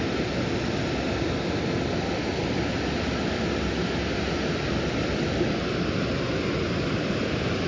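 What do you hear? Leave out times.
Steady roar of water pouring over a dam spillway into the river.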